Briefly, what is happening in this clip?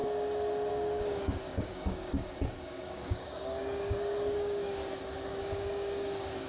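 Vacuum cleaner running steadily while van seats are vacuumed, a constant motor whine whose pitch dips briefly several times.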